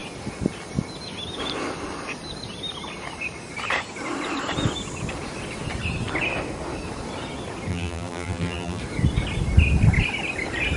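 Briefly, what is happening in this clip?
Small birds chirping in short, repeated high calls, over a steady low background of outdoor noise.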